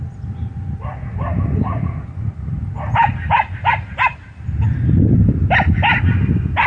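Young Australian cattle dog/border collie mix barking while herding: a few soft yips, then a run of four sharp barks about three seconds in and three more near the end, over a low rumble.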